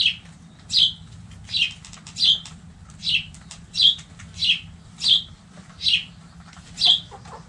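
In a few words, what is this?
bird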